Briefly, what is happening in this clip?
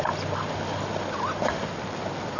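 A pair of sun conures mating, giving short, soft grunting calls with clicks in irregular spurts.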